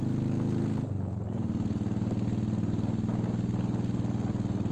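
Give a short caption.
Motorcycle engine running steadily while riding.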